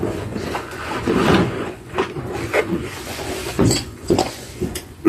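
Scattered light knocks, clicks and rustling from hands handling parts and panels of a boat's helm console, with a louder knock about five seconds in.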